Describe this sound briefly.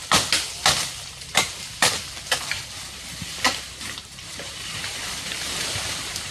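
A series of sharp, irregular knocks and chops.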